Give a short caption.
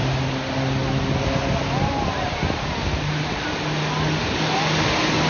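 Aerobatic propeller plane's engine droning overhead during a tumbling manoeuvre.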